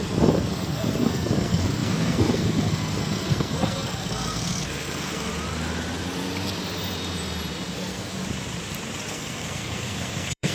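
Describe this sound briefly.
Road traffic on a busy town street, heard from a slowly moving vehicle with its engine running steadily.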